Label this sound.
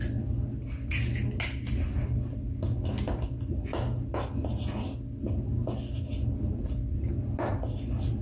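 egg cracking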